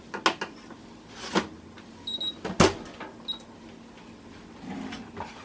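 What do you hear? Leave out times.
Kitchen handling sounds at an electric range.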